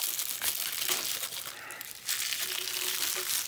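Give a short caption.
Packaging crinkling and rustling in irregular crackles as sticker sheets are handled and unwrapped.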